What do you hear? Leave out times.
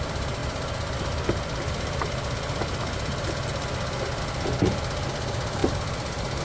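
Plastic fender liner being pushed and flexed into the wheel well by hand: scattered knocks and clicks.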